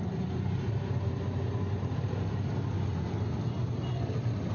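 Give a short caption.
Auto rickshaw engine running steadily, with road and wind noise, heard from the passenger seat.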